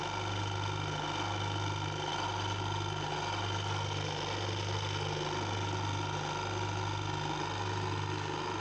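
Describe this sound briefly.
Washing machine wash motor, a capacitor-run electric motor on the bench, running steadily in one direction.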